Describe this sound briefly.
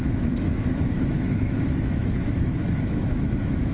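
Cabin running noise of a 200 Series Shinkansen electric train at speed: a steady, loud rumble of wheels on rail and rushing air.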